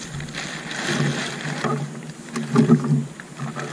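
Rustling and crumpling of a white sailcloth boat tent being pulled up over a dinghy's boom, with a few light knocks.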